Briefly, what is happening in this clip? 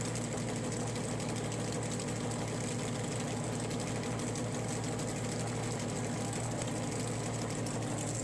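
NASCAR Xfinity Series Toyota GR Supra race car's engine idling steadily.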